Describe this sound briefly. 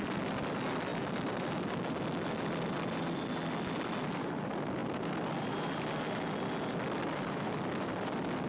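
Pitts S-2A radio-controlled model airplane's engine running flat out with wind rushing past, heard from a phone inside its cockpit, very loud.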